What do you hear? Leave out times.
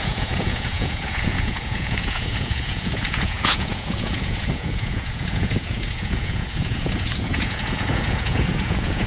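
Mountain bike riding a rough dirt trail: a steady rumble of tyres and air on the bike-mounted camera, with quick rattling and clicking from the bike over bumps.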